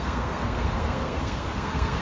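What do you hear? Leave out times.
Wind rumbling on the microphone over a steady outdoor hum of traffic.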